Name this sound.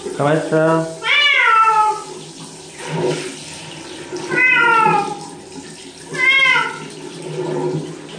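cat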